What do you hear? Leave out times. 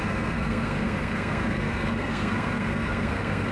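Volvo D9B six-cylinder diesel and Voith automatic driveline of an articulated city bus, heard from inside the cabin.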